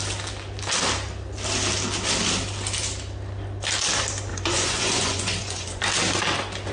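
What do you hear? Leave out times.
Dried banana chips being dropped by hand into plastic vacuum-seal bags: light dry crackles and bag crinkling.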